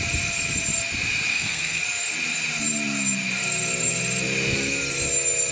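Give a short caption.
Foredom flexible-shaft rotary tool running a sanding drum against a wooden fish carving, a steady motor whine with the rasp of abrasive on wood.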